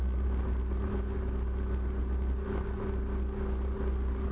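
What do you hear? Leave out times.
MD500C helicopter's turbine engine and rotor running with a steady drone.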